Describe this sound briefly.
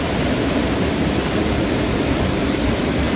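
Steady rush of river water churning over rocks as white water.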